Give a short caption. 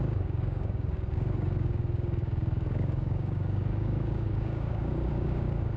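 Engine of a handlebar-steered off-road vehicle running hard across sand dunes.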